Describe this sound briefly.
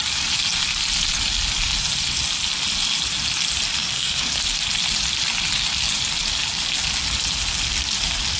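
Potatoes frying in a cast iron skillet, a steady sizzling hiss.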